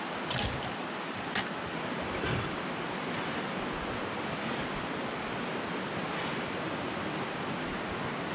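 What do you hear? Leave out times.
Steady rushing of a stream, with a dozen or so sharp clicks or snaps scattered through it.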